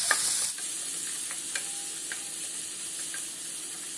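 Chopped onion, green chilli and tomato sizzling in hot oil in a steel kadhai, stirred with a spatula that scrapes and taps the pan now and then. The sizzle turns abruptly quieter under a second in.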